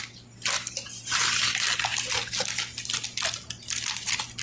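Clear plastic bag crinkling faintly in short, irregular rustles as hands fold and press masa dough through it.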